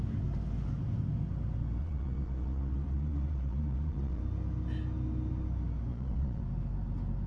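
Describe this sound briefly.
City bus driving along the road, heard from inside the passenger cabin: a steady low rumble of engine and tyres.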